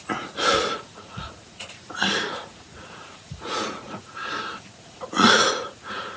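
A man breathing hard from exertion while curling dumbbells: a run of heavy, forceful breaths about one to one and a half seconds apart, three of them stronger than the rest.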